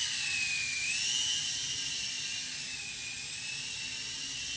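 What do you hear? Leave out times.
Toy remote-control helicopter's small electric motors and rotors whining in flight, a high whine that dips and rises in pitch as the throttle changes.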